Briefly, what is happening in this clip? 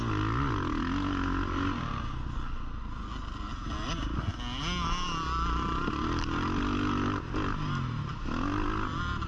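Husqvarna FC 450 motocross bike's four-stroke single-cylinder engine heard up close from on the bike while it is ridden hard, the revs rising and falling again and again as it accelerates and shuts off between corners and jumps.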